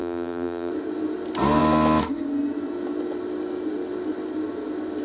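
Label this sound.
desoldering pump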